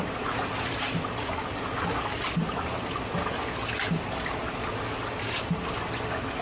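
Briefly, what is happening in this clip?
Water sloshing and splashing in a stainless steel sink as hands stir and rinse thawed squid pieces in a metal bowl, with many short splashes and knocks along the way.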